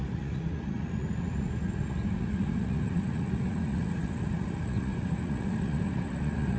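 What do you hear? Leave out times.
NSW TrainLink Endeavour diesel railcar under way.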